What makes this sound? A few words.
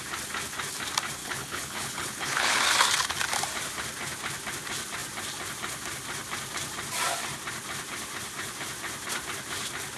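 factory machine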